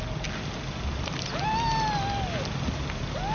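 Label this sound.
kitten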